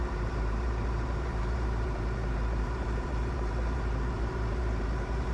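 Bulldozer's diesel engine running steadily at a constant speed: a continuous deep rumble with a steady drone.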